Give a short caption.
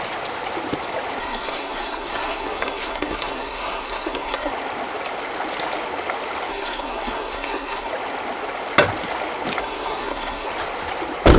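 Shallow river running over stones: a steady rush of water with small splashes and clicks.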